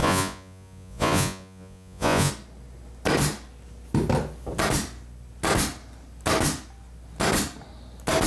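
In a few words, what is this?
staple gun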